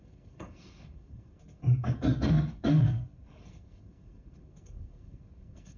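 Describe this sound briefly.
Soft pastel stick scraping and rubbing across textured pastel paper.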